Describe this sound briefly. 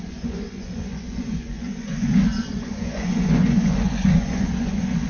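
Intelino smart train, a battery-powered toy train, set down on its plastic track with a click.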